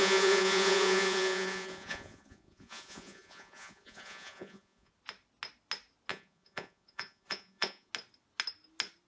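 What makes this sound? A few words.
orbital sander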